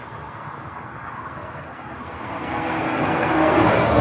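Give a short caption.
Motorway traffic passing close by: vehicles swell and fade one after another.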